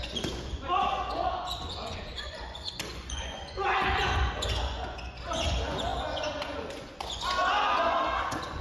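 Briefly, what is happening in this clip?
Players' voices calling out across a large gymnasium hall, mixed with repeated hits of a soft volleyball being passed and struck during a rally.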